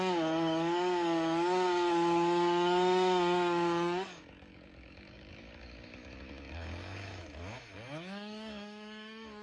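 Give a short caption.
Two-stroke chainsaw running at full throttle, its pitch dipping again and again as it bogs down under load in the cut.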